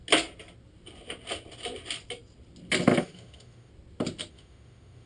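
A string of sharp clicks and small clattering knocks from objects being handled at a desk. The loudest comes about two and a half seconds in, and there is a last one a little after four seconds.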